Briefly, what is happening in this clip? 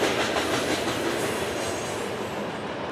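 Freight train of boxcars and tank cars rolling past close by: a dense, steady rumble of wheels on rail.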